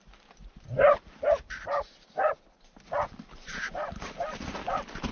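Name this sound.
dog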